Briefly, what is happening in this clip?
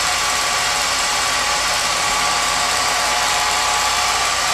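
Film projector running: a steady motor whir with a constant hum of tones over a hiss, unchanging throughout.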